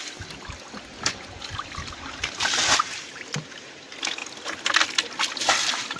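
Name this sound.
water splashing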